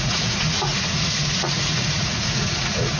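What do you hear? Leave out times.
A beef steak sizzling in a frying pan on an induction hob, as a steady hiss over a steady low hum.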